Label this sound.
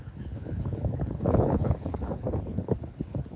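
wind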